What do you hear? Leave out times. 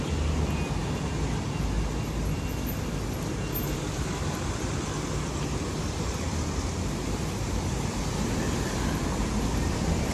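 Steady city-street traffic noise: cars and taxis running along the road close by, with a constant low engine rumble.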